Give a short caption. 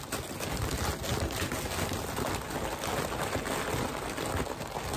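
Plastic packaging crinkling and rustling as hands dig through it and pull out a bagged item.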